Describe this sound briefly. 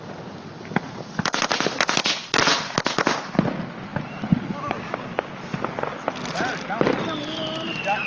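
Fireworks and firecrackers going off.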